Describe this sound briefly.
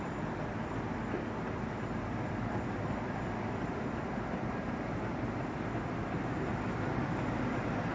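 MKS Sanjo P 25 SF label printing press running, a steady mechanical noise from its print units that keeps an even pace throughout.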